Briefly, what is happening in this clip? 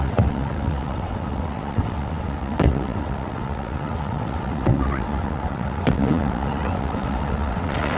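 Aerial firework shells bursting in a display.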